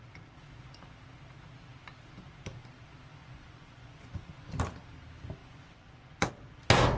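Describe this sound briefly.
Ball-peen hammer striking a steel punch set against a seized wheel bearing in an aluminium hub carrier: a few light taps.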